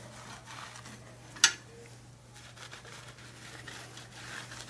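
Microfiber towel rubbing and wiping over a freshly deburred wavy brake rotor, the cloth sliding without catching on the edges. There is a single sharp click about one and a half seconds in.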